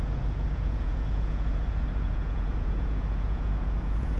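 Steady outdoor background noise: an even hiss over a heavier low rumble, with no distinct events.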